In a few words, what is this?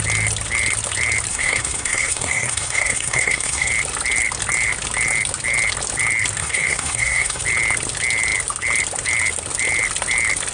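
mole cricket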